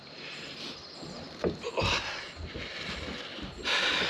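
Handling noises as a freshly landed bass is held and unhooked on a boat deck: a single sharp knock about one and a half seconds in, then a couple of short scuffing bursts.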